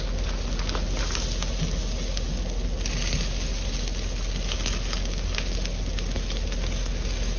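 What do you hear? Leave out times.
Chicken drumsticks sizzling on the grate of a charcoal grill over hot coals: a steady sizzle with scattered small crackles and pops.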